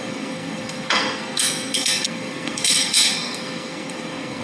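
Yellow metal hand-held lever citrus squeezer clinking sharply about six times as it is worked hard on a lime piece too big to squeeze easily. The clinks fall between about a second and three and a half seconds in.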